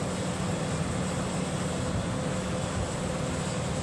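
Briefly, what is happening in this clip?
A Claas Jaguar 950 forage harvester runs steadily while chopping maize. Its machine drone carries a constant high whine.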